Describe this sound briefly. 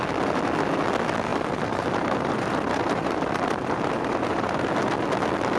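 Harley-Davidson V-twin engine running at road speed, with a steady wind rush across the bike-mounted camera's microphone.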